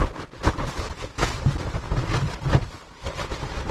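A new, stiff two-ply waterproof rain suit rustling and crinkling as it is pulled off, in a run of irregular swishes and crackles.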